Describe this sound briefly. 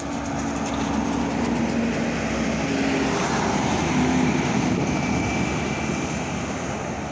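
Heavy diesel trucks, among them an Isuzu container truck, driving past and pulling up a bridge ramp: a steady engine drone with tyre rumble that swells several times as each truck goes by.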